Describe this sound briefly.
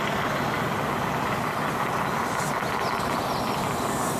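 Steady rushing background noise, with a few faint short high chirps now and then.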